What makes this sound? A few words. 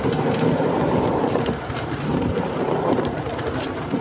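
rolling balls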